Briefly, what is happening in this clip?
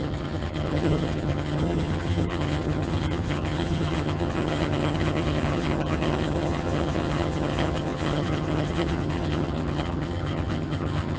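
Steam roller running as it passes close by, a steady mechanical rumble with fine rapid clatter.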